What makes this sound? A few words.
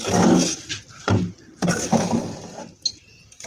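spoon in pot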